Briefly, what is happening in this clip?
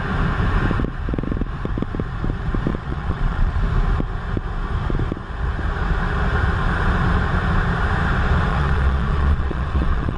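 Cockpit noise inside a Eurofighter Typhoon in low-level flight: a steady, loud, deep rumble of engine and rushing air, with a dense hiss over it and buffeting on the microphone.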